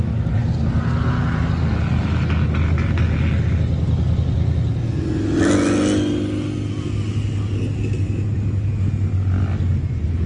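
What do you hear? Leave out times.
Engines of off-road vehicles running and revving on sand: a steady, loud engine drone that rises and falls in pitch now and then.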